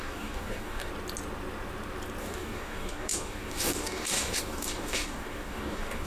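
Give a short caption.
Biting into boiled corn on the cob and chewing: bursts of short, crisp crunches as the kernels are bitten off and chewed, over a steady low hum.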